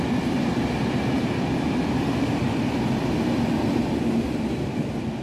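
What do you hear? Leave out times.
Freight train of flat stake wagons rolling past at speed in an underground station.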